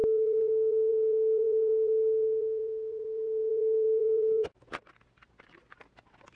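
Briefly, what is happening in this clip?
A steady test tone played back from a cassette through the speaker of a National RX-1750 mono radio-cassette recorder during a tape speed check, its pitch read off a tuner to judge whether the tape runs at the right speed. Clicks of the cassette keys come before it.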